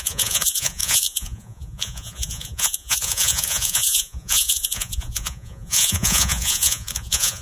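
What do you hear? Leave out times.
Nail-art transfer foil with a snakeskin print crinkling and crackling as it is pressed onto a gel nail and peeled away.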